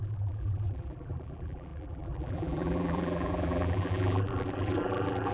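Land Rover 101 Forward Control's 3.5-litre Rover V8 running as the ex-army truck drives along a road; its note fills out and grows louder from about two and a half seconds in as it comes past.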